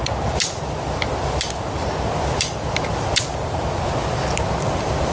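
Carbon steel striker struck against flint, giving about eight sharp clicks spaced irregularly half a second to a second apart, with the last near four and a half seconds in. Each strike is meant to throw a spark onto char cloth held on top of the flint.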